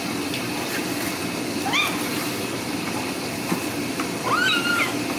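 Ragdoll kitten mewing twice: a short rising mew about two seconds in and a longer mew near the end.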